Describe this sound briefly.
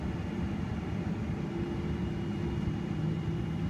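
Cabin noise inside a Boeing 737-800 taxiing, its CFM56 engines at low power: a steady low rumble.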